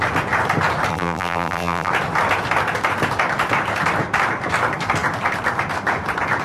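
A room full of people applauding: dense clapping that breaks out suddenly and keeps going.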